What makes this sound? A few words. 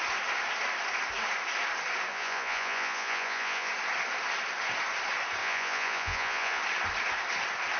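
applause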